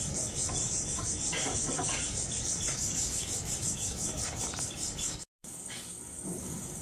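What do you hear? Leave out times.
Insects chirping in a high, rhythmic pulse.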